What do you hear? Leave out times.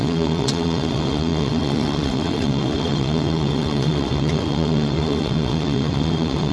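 Turboprop airliner's engines running at taxi power, heard from inside the passenger cabin as a loud, steady drone with several fixed hum tones.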